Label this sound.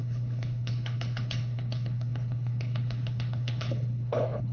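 mascara tube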